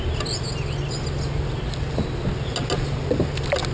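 Outdoor ambience: a steady low rumble with faint high chirps about half a second to a second in, and a few sharp clicks near the end.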